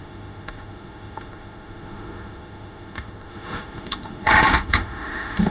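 Small clicks and taps from pushing metal contact pins into a plastic SATA connector housing on a hard-drive circuit board. There is one louder, brief scrape or clatter about four and a half seconds in.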